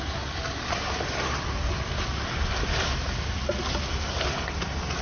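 Steady low rumble of wind on the microphone. Under it, a wooden spoon stirs chicken curry in a large pot over a wood fire, with a light knock of the spoon against the pot about three and a half seconds in.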